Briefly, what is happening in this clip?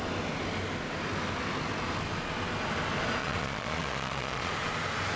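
Steady cockpit noise of a Cessna Citation 501 business jet in cruise flight: an even rush of airflow and engine noise from its twin Pratt & Whitney Canada JT15D turbofans, with a few steady hums and a faint high whine running through it.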